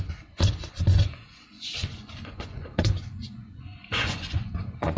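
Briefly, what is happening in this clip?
Fingers and fingernails scratching, picking and pressing at a brittle eggshell vinyl sticker on a cutting mat, making irregular taps, thuds and scrapes as the sticker crumbles into flakes.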